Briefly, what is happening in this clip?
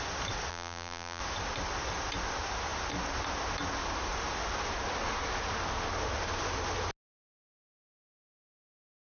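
Scattered light clicks of a hand tool against metal as the bolts of a pressure washer pump are worked in a little at a time, over a steady high hiss.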